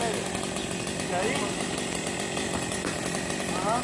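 Chainsaw running steadily while an oak is being cut down, with faint shouted voices and one sharp click about three seconds in.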